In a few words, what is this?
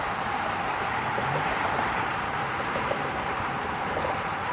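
insect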